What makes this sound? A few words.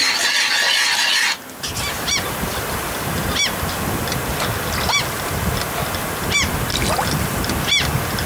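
bird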